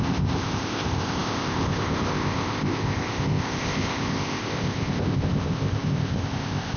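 Wind buffeting the microphone over the steady wash of breaking ocean surf.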